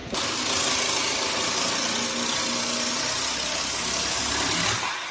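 Handheld jigsaw cutting a herringbone wood floor plank: the motor and blade run steadily, starting abruptly and stopping about five seconds in.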